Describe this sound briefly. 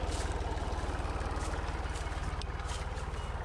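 Mountain bike riding along a forest trail: a steady low rumble of tyres and wind on the action-camera microphone, with frequent short clicks and rattles from the bike over the ground.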